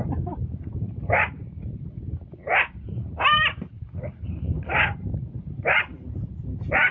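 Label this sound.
animal call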